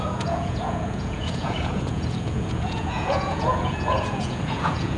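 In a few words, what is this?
rooster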